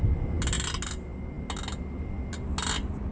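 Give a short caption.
Repeated metallic clicks and clinks from an outdoor gym twister machine, its rotating foot discs and pivots worked by someone twisting on it.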